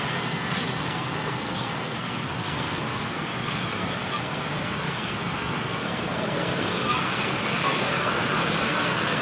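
Steady outdoor background noise: a constant hiss over a low rumble, with no distinct events.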